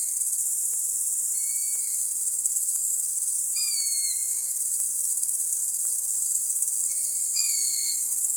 Seliste crickets and young owls
baby owls squeaking in the night